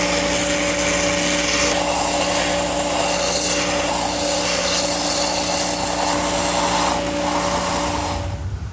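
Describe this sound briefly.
A belt sander runs with a steady motor hum.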